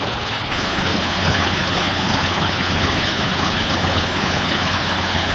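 Steady rushing noise with a low hum beneath it, jumping louder about half a second in.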